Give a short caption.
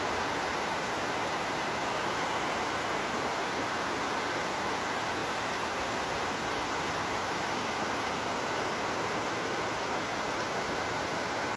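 Steady rushing noise of a muddy flood torrent.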